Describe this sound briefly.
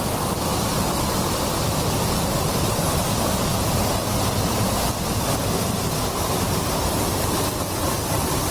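Wide curtain waterfall pouring over a rock ledge into a churning pool, heard close up: a loud, steady rush of falling water.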